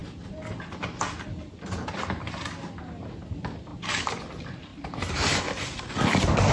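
Refrigerator door being handled, with soft rustling and small knocks, then the door shutting with a sharp knock near the end, the loudest sound.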